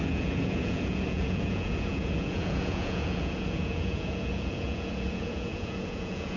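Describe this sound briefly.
SMRT C151 metro train pulling into a station and slowing to a stop: a motor whine falls in pitch as it slows.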